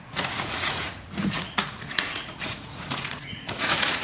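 Paper wrapping and packing tape being torn and crumpled off a cardboard parcel by hand: irregular rustling and crackling with a few sharp clicks, getting louder near the end.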